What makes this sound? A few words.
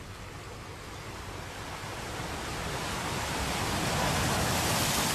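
water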